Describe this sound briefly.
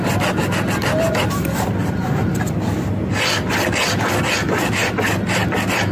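Marking gauge's cutter drawn again and again along a laminated wooden board, scoring it with short scraping strokes.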